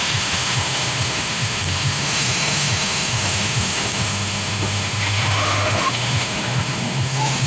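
A wok of pancit noodles and cabbage sizzling and steaming over a wood fire as the noodles are stir-fried, a steady hiss that swells briefly a couple of seconds in and again near the end.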